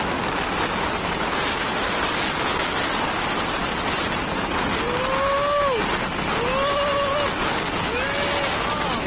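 Steady road and wind noise from a vehicle driving along behind a truck. Over it come three short pitched tones, each rising and falling, about five, six and a half, and eight seconds in; the middle one wavers.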